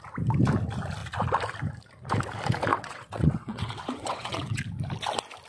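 Irregular water splashing and sloshing in shallow water, coming in uneven bursts.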